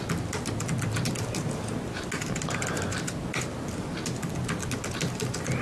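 Typing on a Logitech external keyboard: faint, irregular key clicks, with two louder key strikes a little past the middle.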